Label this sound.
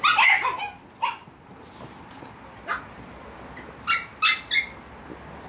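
puppy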